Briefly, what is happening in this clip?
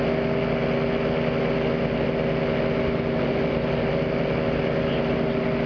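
Tandem paramotor trike's engine and propeller running in flight, a loud steady drone that holds one pitch throughout: the motor at constant cruise throttle.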